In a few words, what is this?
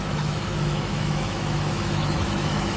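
tractor engine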